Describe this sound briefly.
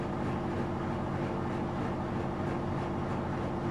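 Whirlpool FSCR90425 front-loading washing machine in its 800 rpm spin with an unbalanced load: the drum and motor running steadily with an even hum and a held tone.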